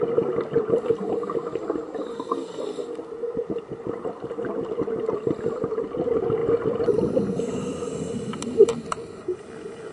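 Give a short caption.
A scuba diver's regulator breathing, heard through an underwater camera housing.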